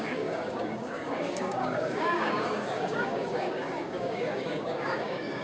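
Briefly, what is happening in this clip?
Crowd chatter: many people talking at once in a large room, their voices overlapping into a steady murmur with no single speaker standing out.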